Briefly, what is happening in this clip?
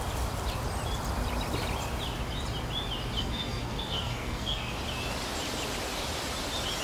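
Outdoor ambience.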